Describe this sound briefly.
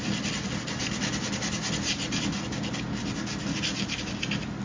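Black pastel pencil scratching over sanded pastel paper in many short, quick back-and-forth strokes as it builds a rough texture. It is faint.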